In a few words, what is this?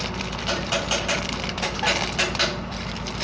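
plastic wrapper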